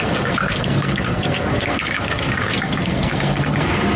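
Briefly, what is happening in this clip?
Batter-coated chicken pieces deep-frying in hot oil in a large kadai: a steady sizzle with dense crackling and popping.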